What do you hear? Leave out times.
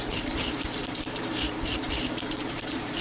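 Bristles of a round hairbrush brushed back and forth across a microphone's metal grille, close up.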